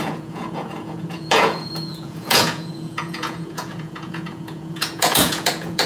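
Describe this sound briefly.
Irregular clicks, knocks and clanks of metal parts and tools being handled inside a microwave oven's sheet-metal casing as it is taken apart, with a few louder knocks, over a steady low hum.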